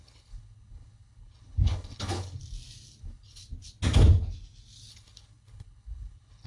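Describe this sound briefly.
Straight razor scraping stubble on the neck in short strokes: a faint, crisp rasp.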